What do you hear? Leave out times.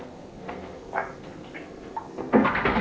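A crow bathing in shallow bathtub water, beating its wings to splash.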